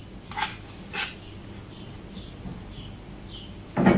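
Chopped onion, garlic and chili being scraped off a cutting board into an enamelled roasting pan, heard as two short, soft swishes. Near the end a spatula comes down into the pan with a louder scrape and clatter.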